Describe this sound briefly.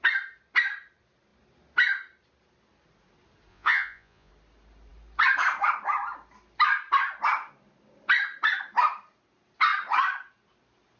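Small dog barking over and over in short, sharp barks, some single and some in quick pairs.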